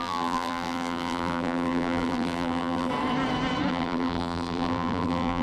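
Several radio-controlled racing boats running on the water, their engines whining with a pitch that wavers up and down as they throttle and turn.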